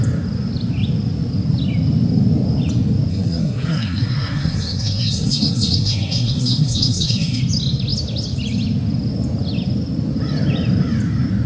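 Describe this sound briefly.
Bird calls and chirps over a steady high tone and a low rumble.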